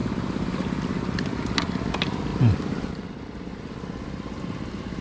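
A small engine running steadily with an even low pulse. A few sharp clicks come a little under one and a half seconds in, and a brief, louder low falling sound follows shortly after.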